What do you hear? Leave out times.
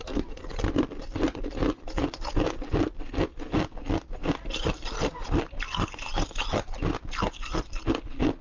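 Thin, hollow sheets of clear ice from an ice-cube tray crackling and crunching as they are handled and pressed, a dense, continuous run of sharp cracks.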